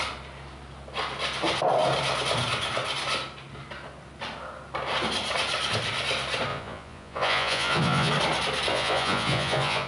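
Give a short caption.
Hand plastering work: stretches of scraping and rubbing that stop and start.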